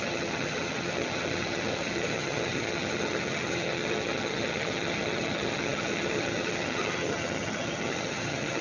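A steady whir with faint steady hum tones underneath, unchanging in level.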